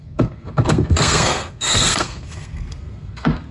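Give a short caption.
Cordless drill/driver with a Torx bit working at floor-panel screws. It gives a run of rapid clicks from the ratcheting clutch.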